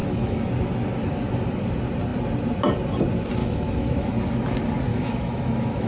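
Steady low electrical hum, with one sharp click about three seconds in and a few faint ticks after it.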